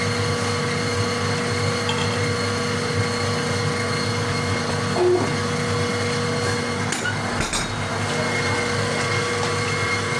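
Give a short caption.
Metal baking trays clattering and knocking against the rails of a stainless deck oven.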